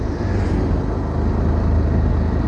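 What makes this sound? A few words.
motorcycle engine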